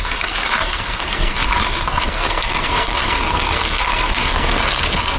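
Gravel crunching under tyres and shoes, with scattered rattling clicks and a low wind rumble on a bike-mounted action camera's microphone. A faint steady high whine runs underneath.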